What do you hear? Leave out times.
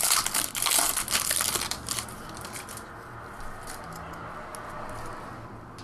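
Foil wrapper of a 2015 Panini Prizm Football card pack crinkling and tearing as it is opened by hand.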